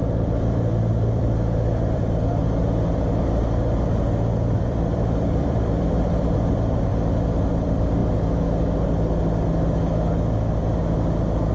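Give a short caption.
Light single-engine airplane's piston engine and propeller droning steadily, heard inside the cockpit as a loud, even low hum that holds one pitch throughout.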